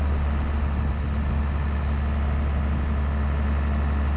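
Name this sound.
diesel engine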